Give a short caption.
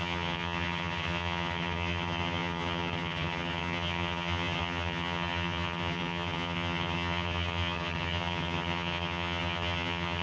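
A small engine running steadily at idle: an even, unchanging hum that holds the same pitch throughout.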